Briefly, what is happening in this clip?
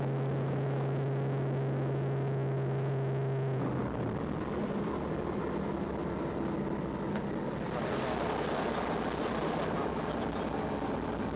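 Robinson R44 Raven II helicopter's six-cylinder Lycoming piston engine and rotors running, heard inside the cabin as a loud steady drone.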